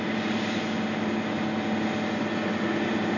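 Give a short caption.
Case IH Steiger 580 Quadtrac tractor's 580-horsepower diesel engine running steadily under load while it pulls a strip-till bar through the soil. It grows gradually louder as the tractor comes closer.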